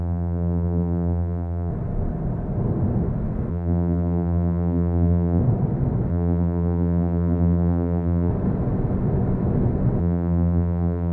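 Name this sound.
car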